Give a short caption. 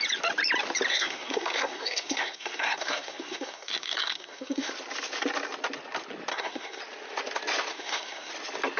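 Nylon dome-tent fabric rustling and crinkling as the tent is taken down and folded, with scattered clicks and knocks.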